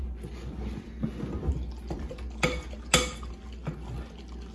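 Spoon stirring and scraping buttercream in a glass mixing bowl, with two sharp clinks of the spoon against the glass a little past halfway.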